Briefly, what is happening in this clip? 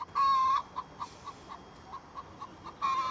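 Hen clucking.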